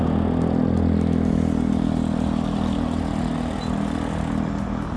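Motor vehicle engine humming steadily close by, fading about two-thirds of the way through, over constant wind rush on a moving bicycle's handlebar-mounted camera.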